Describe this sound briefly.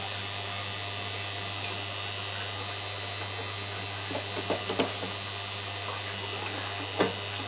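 Small electric motor of a home-built punched card reader running with a steady low buzz, with a scattering of sharp mechanical clicks at uneven intervals from its gear train.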